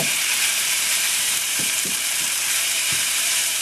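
Minced garlic and ginger sizzling in sesame oil in a hot frying pan just deglazed with soy sauce, a steady hiss. A wooden spoon knocks lightly against the pan a few times.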